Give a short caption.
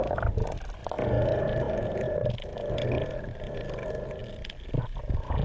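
Muffled underwater noise heard through the camera's housing as a spearfisher swims and handles a speargun.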